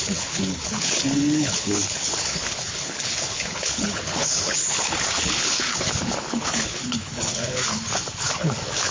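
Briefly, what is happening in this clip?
Dry leaf litter crackling and rustling as macaques shift and move on it, in many short irregular crackles.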